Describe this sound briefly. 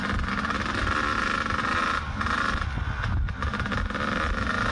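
Kawasaki KDX220 two-stroke single-cylinder dirt bike engine under the rider, revving up and down continuously as it is ridden along the trail.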